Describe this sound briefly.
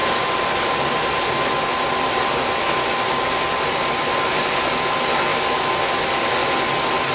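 International Harvester combine running while harvesting corn, heard from inside the cab.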